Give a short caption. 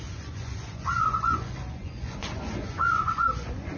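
Caged zebra dove (perkutut) cooing.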